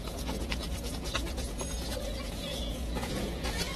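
Paper dollar bills rustling and flicking as they are counted by hand, a scatter of short crisp ticks over a low steady hum.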